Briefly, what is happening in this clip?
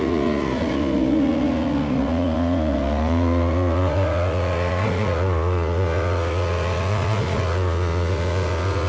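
Kawasaki Ninja 250's parallel-twin engine run hard on a race track. Its pitch climbs through the gears with quick upshifts.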